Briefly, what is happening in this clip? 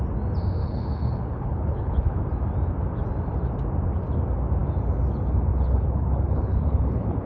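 Outdoor ambience: a steady low rumble with small birds chirping faintly throughout.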